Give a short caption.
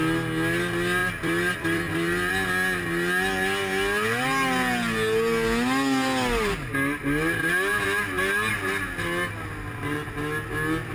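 Arctic Cat M7 snowmobile's two-stroke engine running under load in deep snow, its revs rising and falling as the throttle is worked.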